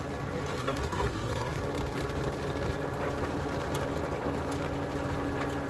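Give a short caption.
HEN RBM-S tractor-mounted rotary stone crusher at work in stony soil: a steady mechanical grinding with a whine from the drive as the rotor breaks up stones and earth. A few sharp knocks stand out.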